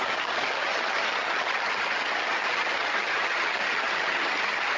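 Live audience applauding steadily after a joke.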